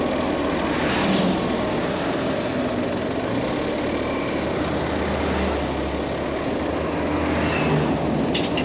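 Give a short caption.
BMW GS Adventure motorcycle engine running steadily while riding along at low speed, heard from the rider's position with road and wind noise.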